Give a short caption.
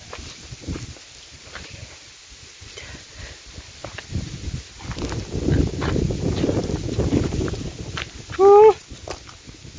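Irregular thuds and scrapes of a hoe chopping into hard, dry earth.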